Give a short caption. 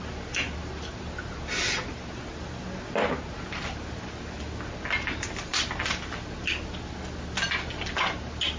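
Snow crab leg shells cracking and snapping as they are broken apart by hand, with chewing and wet mouth sounds between.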